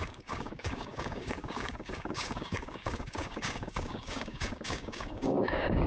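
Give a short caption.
Footsteps crunching on a dry leaf-litter forest trail at a steady walking pace.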